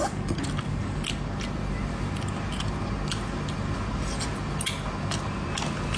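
Mouth sounds of eating spicy sea snails: the meat is sucked out of the shells and chewed, with scattered sharp smacks and clicks, the loudest near the end. A steady low hum runs underneath.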